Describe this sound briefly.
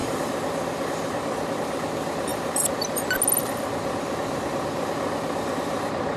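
A steady engine running at idle, a low even hum.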